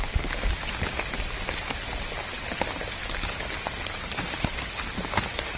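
Steady rain falling, with many separate drop hits ticking irregularly throughout.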